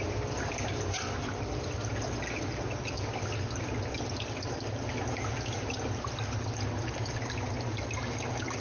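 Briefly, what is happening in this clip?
Aquarium water trickling steadily, with many small scattered drips over a constant low hum.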